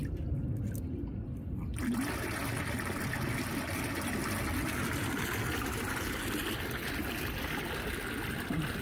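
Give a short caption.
Water welling up from a pond's filtered-water outlet and running over wet stone steps, a steady splashing trickle.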